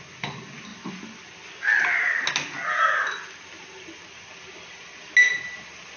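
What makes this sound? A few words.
cookware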